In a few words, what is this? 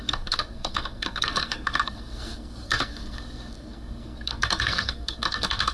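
keyboard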